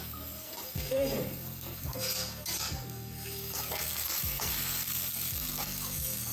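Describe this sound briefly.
Chopped onions and green capsicum sizzling in oil in an iron wok while a metal spatula stirs and scrapes them, with sharp clacks of metal on the wok.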